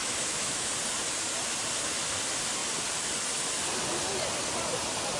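Waterfall: a steady, even rush of falling water.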